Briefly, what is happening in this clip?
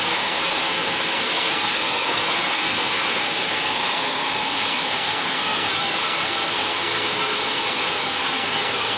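Sawmill band saw running and cutting lengthwise through a large timber beam: a steady, high hiss of the blade in the wood.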